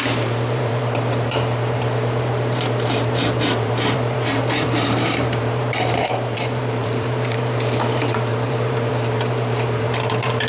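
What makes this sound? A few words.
hand tools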